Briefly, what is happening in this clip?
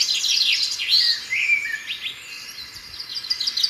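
Recorded dawn chorus of morning birdsong: several songbirds singing and chirping over one another in bursts of high trills and phrases, with quieter gaps between, over a faint steady hiss.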